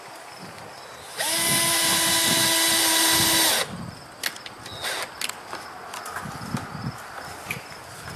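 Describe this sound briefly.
Cordless drill driver driving screws into a garage door frame.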